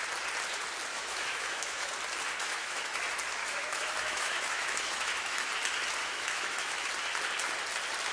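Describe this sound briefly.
Audience applauding.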